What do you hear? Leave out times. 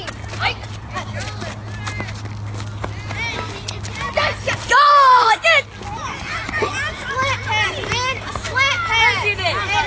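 Several young people talking and calling out.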